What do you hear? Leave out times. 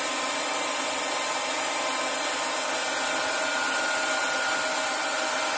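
CNC lathe running as it machines a metal velocity stack trumpet: a steady mechanical drone with several held whining tones.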